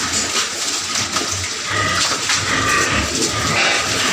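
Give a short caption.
A pen of piglets grunting and jostling as they feed on green leaves, with many small clicks and knocks from hooves and mouths on the concrete floor.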